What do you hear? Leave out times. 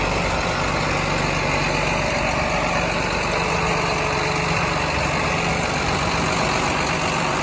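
John Deere 8200 tractor's diesel engine idling steadily.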